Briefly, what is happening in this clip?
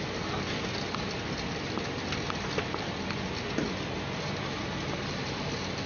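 Steady background rushing noise in a room, with a few faint, scattered clicks and taps.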